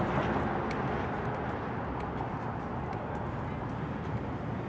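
Steady city street noise: traffic running at a distance as an even wash of sound, with a few faint ticks.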